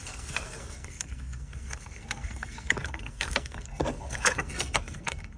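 Crinkling and light clicks of polymer banknotes being slid into a clear plastic binder envelope, then the plastic envelope pages of a ring binder being flipped over.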